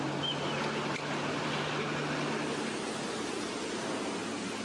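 Steady rushing noise of flood-swollen river water and rain, even and unbroken, with a faint low hum under it for the first few seconds.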